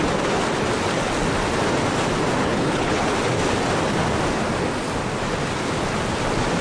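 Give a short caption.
Ocean waves washing against a pier, a steady wash of surf that swells and eases a few times.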